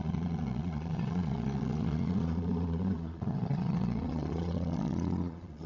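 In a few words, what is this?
vehicle engine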